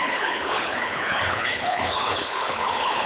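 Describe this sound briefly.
Live basketball game sound in a gym hall: a basketball bouncing on the hardwood court, many short sneaker squeaks, and the voices of players and spectators.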